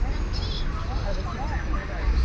Dalian Road, Hongkou District - At the junction
At the junction, Traffic Sound, Saxophones, Merchandising voice, Binaural recording, Zoom H6+ Soundman OKM II